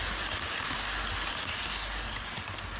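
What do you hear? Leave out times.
HO-scale model trains rolling on Kato Unitrack plastic viaduct track: a steady hiss of wheels and motors with a fine crackle of clicks.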